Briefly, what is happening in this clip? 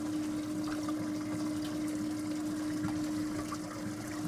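Bass boat livewell pump running, with a steady motor hum over water splashing into the livewell.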